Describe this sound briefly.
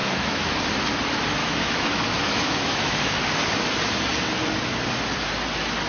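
Steady street noise on a wet day: an even hiss of rain and car tyres on the wet road, with a low hum of traffic under it.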